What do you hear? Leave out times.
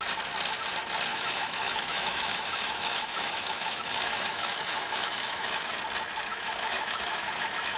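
A machine running steadily with a fast, even rattle.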